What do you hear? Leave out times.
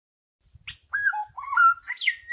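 Black-naped oriole calling.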